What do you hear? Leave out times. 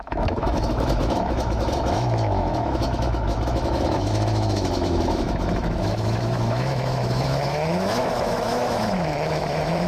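Yamaha Banshee two-stroke twin ATV engine under way, its pitch rising and falling again and again as the throttle is worked.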